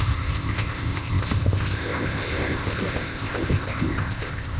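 Water boiling in a pan: a steady bubbling hiss with a few faint clicks.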